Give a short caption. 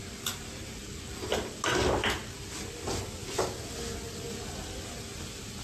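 Steel spoon scraping and clinking against a steel kadhai as gram flour roasting in ghee is stirred: a few short scrapes and clicks.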